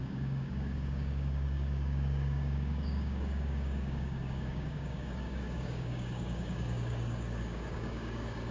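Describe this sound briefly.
CrossCountry Voyager diesel multiple unit's underfloor diesel engines idling at the platform in a steady low hum.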